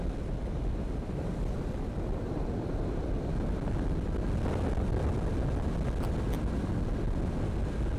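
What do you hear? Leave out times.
Loud, steady wind buffeting on the microphone of a helmet-mounted camera on a moving motorcycle, with the motorcycle's running and road noise beneath it.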